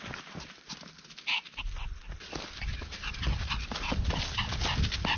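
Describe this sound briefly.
Maltese dogs running over dry leaf litter, their paws crunching and rustling the leaves in a quick patter, with dog panting.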